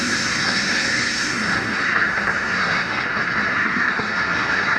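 Passenger train's coaches rolling past on the through line, a loud steady rush of wheel and rail noise.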